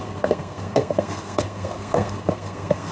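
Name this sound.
pouring eggs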